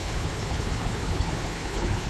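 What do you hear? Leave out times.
Water cascading down an artificial rock-wall waterfall fountain: a steady rushing, splashing noise.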